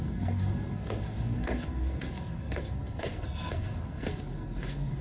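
Footsteps of slippers slapping on concrete stairs while walking down, about two steps a second, over a low rumble of handling noise.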